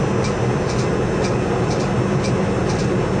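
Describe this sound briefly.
Steady electrical hum and a high-pitched whine from a home-built Burroughs B-7971 Nixie-tube display and its logic driver boards.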